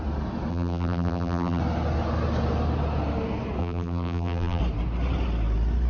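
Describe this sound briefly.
A car running on a gravel dirt road, with a steady engine and tyre rumble.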